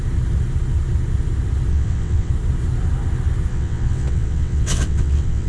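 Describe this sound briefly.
Car engine idling with a steady low rumble, with a few faint clicks scattered through.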